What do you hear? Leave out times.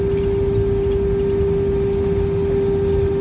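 Airbus A320 cabin noise on the ground just after landing: a steady low rumble with a constant mid-pitched hum.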